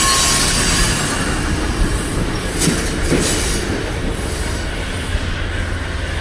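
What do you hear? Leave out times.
VIA Rail passenger train's stainless-steel coaches rolling past on jointed track: a steady rumble of wheels on rail with a few sharp clicks.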